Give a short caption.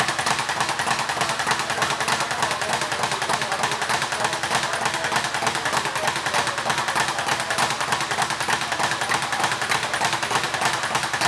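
Speed bag being punched in a fast, unbroken rhythm of sharp impacts, the bag rebounding off the wooden board of a First Rate Boxing speed bag platform.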